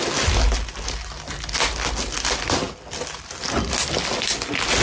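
Clear plastic polybag around a pair of jeans crinkling and rustling as it is handled, with several sharper crackles.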